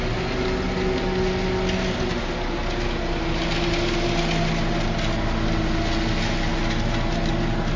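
A concrete mixer truck's diesel engine running as the truck moves slowly past: a loud, steady engine drone with a rattling mechanical noise over it.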